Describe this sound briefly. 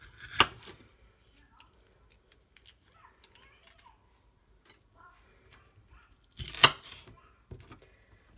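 Chef's knife cutting mini sweet peppers: quiet crisp slicing and small clicks.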